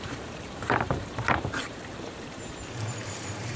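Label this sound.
knock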